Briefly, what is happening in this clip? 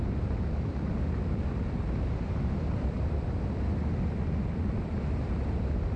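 Cessna 172 light aircraft in flight: a steady engine and propeller drone with wind rushing over the wing-mounted camera's microphone.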